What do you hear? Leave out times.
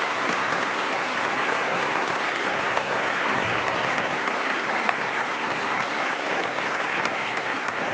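Applause from many hands.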